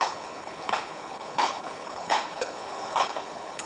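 A basketball being dribbled, five even bounces about two thirds of a second apart, heard through the baby monitor's speaker from its outdoor camera.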